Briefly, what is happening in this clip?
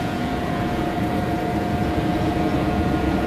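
Weber Smokefire EX6 pellet grill running: a steady fan hum with a constant high whine.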